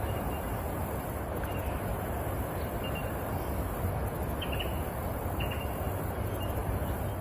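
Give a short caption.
Steady low rumbling background noise.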